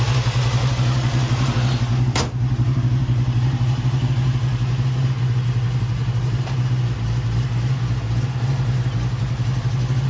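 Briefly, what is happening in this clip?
A 333 cubic-inch stroker small-block Ford V8 idling steadily, heard over the open engine bay.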